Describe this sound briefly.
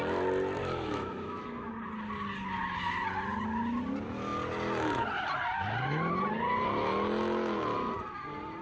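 A car spinning donuts, its tyres squealing and skidding while the engine revs up and down over and over.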